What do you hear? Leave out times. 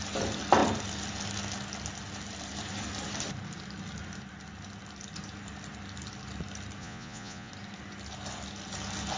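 Sugar syrup bubbling and sizzling faintly in a nonstick pan as it cooks down toward caramel, not yet golden.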